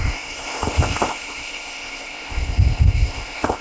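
A steady high-pitched hiss of background noise, with scattered clicks and a few low thumps from fishing tackle being handled close by. The thumps bunch up in the second half.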